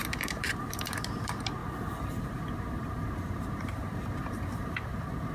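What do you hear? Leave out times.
Car idling while stopped in traffic, heard from inside the cabin.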